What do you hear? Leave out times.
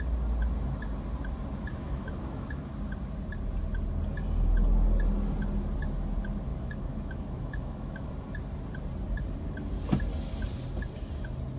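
Low, steady car engine and traffic rumble heard from inside a car's cabin in slow city traffic.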